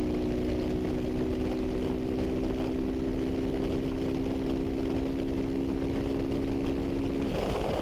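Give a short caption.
KTM 690 SMC R supermoto's single-cylinder engine with a Wings aftermarket exhaust, heard from a camera on the bike under heavy wind noise. It pulls with a slowly rising note.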